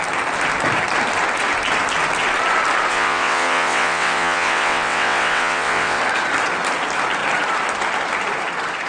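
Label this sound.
applause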